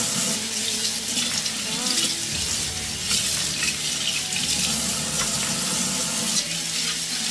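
Kitchen faucet running into a sink while raw chicken leg quarters are rinsed under it, the water stream splashing off the meat. It is a steady flow of water throughout.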